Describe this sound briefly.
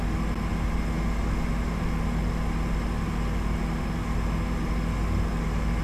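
A steady, dense low drone with hiss, holding several fixed tones and never changing.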